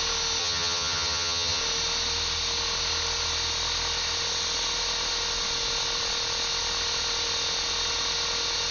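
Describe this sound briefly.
Hovering RC aircraft's electric motors and rotors whining steadily, heard from its own onboard camera.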